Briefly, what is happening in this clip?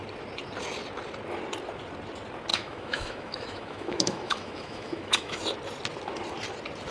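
A person eating: quiet chewing.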